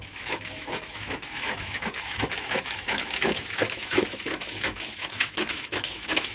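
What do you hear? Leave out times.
Scissors cutting through a large sheet of pattern paper: a long run of small snips with paper rustling.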